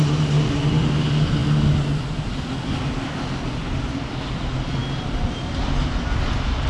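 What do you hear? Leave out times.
Street traffic sound.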